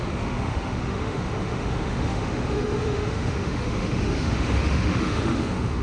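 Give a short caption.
Busy city street traffic, with buses and trucks running past close by.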